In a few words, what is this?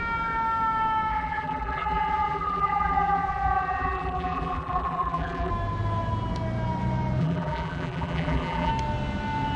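siren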